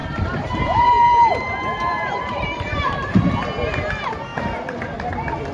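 Swim-meet spectators shouting long, high-pitched cheers at swimmers racing in the pool, several voices overlapping over a background of crowd noise.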